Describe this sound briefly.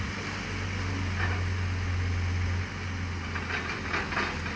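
Engine of a small wheeled construction machine running steadily and working harder several times as its arm moves, with scattered metal knocks and clatter from the bucket and arm.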